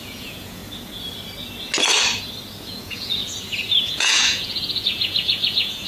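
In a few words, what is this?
dish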